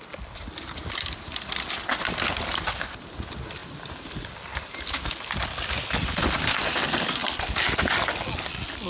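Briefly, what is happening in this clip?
Mountain bikes sliding through a loose dirt corner one after another, the tyres skidding and scrubbing through the soil as the bikes rattle. Each pass swells and fades, with short shouts from onlookers in between.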